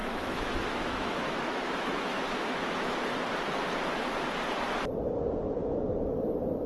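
Whitewater rapids on the Merced River at high flow: a steady roar of rushing, churning water. About four and a half seconds in it changes abruptly to a duller, muffled rush.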